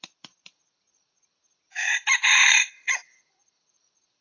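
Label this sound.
rooster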